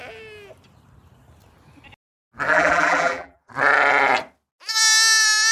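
Sheep bleating: a faint bleat at the very start, two loud, rough bleats in the middle, and one long, clear, high bleat near the end.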